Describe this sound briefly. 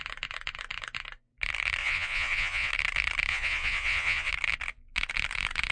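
Continuous fast typing on a Womier RD75 mechanical keyboard fitted with full-POM linear switches and double-shot PBT Cherry-profile keycaps: a dense clatter of keystrokes. It breaks off abruptly in several brief silent gaps.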